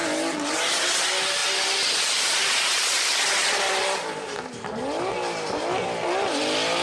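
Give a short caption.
Drift car doing a burnout: the engine is held at high revs while the rear tyres spin and squeal.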